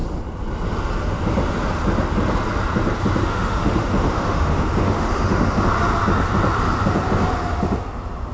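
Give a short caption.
Eight-car Keikyu electric train passing through the station at speed without stopping.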